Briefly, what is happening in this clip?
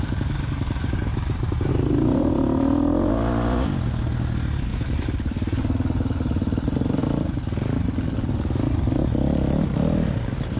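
Engine of a 900 being ridden, heard from the rider's seat, running continuously and repeatedly revving up and easing off, with knocks and rattles along the way.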